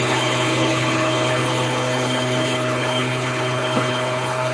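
Leaf blowers running steadily: a constant engine hum made of several held tones, easing slightly in level.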